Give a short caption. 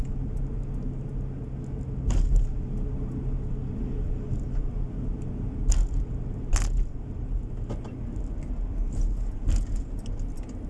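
Car driving, heard from inside the cabin: a steady low road and engine rumble.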